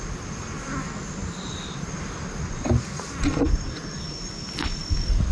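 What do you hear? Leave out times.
Insects trilling steadily at a high pitch.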